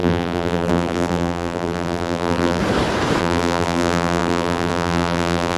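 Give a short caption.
Sea surf washing over and around low shoreline rocks, with wind buffeting the microphone.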